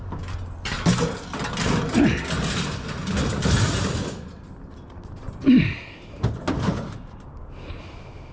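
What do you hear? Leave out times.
Metal wire racks and grill grates clanking, rattling and scraping against each other as they are loaded into a pickup truck bed.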